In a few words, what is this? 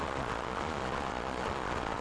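jet engine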